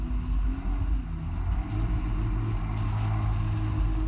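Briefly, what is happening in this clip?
Personal watercraft engine running at speed.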